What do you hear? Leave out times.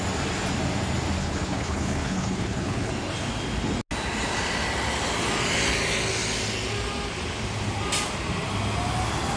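Street traffic: a city bus engine running close by, with cars and other vehicles passing.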